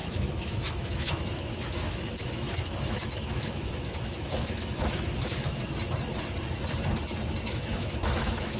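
Sany hydraulic excavator's diesel engine running steadily as the machine travels with concrete pipes loaded in its bucket, with scattered clicks and knocks and one louder knock about eight seconds in.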